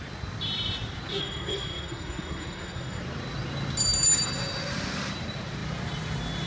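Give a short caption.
Busy road traffic: engines running and vehicles passing.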